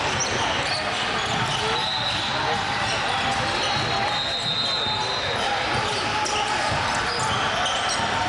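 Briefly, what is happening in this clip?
Live sound of a basketball game in a large gym: a ball dribbling on the hardwood court under indistinct voices from players, benches and spectators, echoing in the hall, with short high squeaks now and then.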